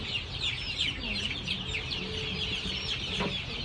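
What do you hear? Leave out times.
A flock of three-week-old chicks peeping all at once: a dense, unbroken chorus of short, high-pitched, falling peeps.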